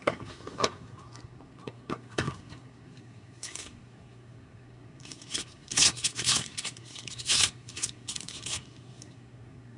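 Hands handling a clear plastic tool case while looking for tweezers: plastic clicking and rustling, with a cluster of louder crinkling scrapes and clatters in the middle.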